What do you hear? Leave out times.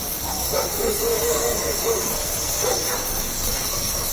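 Night-time chorus of crickets and other insects, a steady high-pitched trill, faint overall.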